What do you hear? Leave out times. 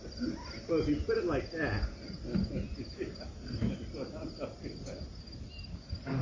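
Insects, crickets among them, chirring steadily in a high, even drone, with faint voices of people talking under it.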